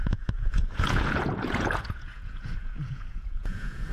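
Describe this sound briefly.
Water rushing and splashing under a wakeboard as it skims and carves across a lake, with wind buffeting the microphone; the spray swells into louder surges several times.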